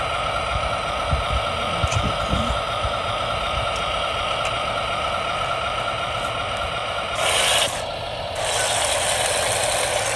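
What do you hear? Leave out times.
Electric motor and gearbox of a radio-controlled scale crawler tractor whining steadily as it drives, with the tracks rattling.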